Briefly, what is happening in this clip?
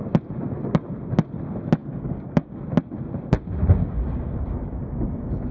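Large fireworks display: aerial shells and ground effects bursting without pause, many sharp bangs in quick succession over a continuous dense crackle.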